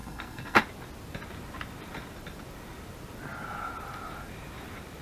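Small handling sounds at a craft table while glue is brushed onto a card: one sharp click about a second in, then a few faint taps.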